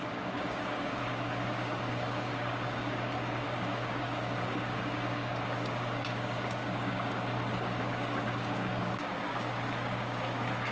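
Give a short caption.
A pot of spicy braised pork ribs in red sauce bubbling at a steady boil.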